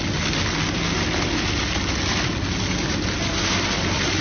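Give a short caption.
Plastic packaging crinkling and rustling as parts are handled and unwrapped by hand.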